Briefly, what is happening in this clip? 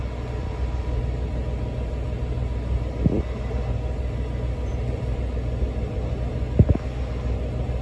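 JR Hokkaido H100 "DECMO" diesel-electric railcar idling at the platform, a steady low rumble, with a few sharp knocks.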